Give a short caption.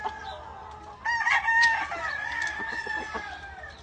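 Several roosters crowing one after another, the crows overlapping, with clucking between them.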